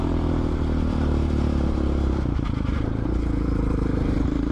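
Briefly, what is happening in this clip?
Sport ATV engine running hard on a trail ride, its pitch dropping and climbing again a few times as the throttle is eased off and opened back up.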